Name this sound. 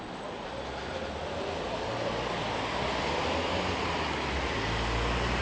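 traffic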